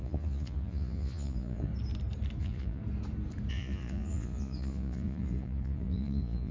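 Outdoor ambience with a steady low rumble, small birds chirping a few times, and faint clicks of a cat licking and chewing wet food from a plastic tub.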